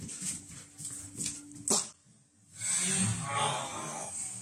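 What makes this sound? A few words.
footsteps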